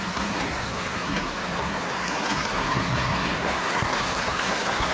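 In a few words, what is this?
creek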